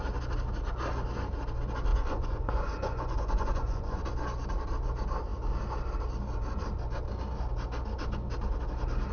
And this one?
Sound effects > Objects / House appliances
A pencil writing.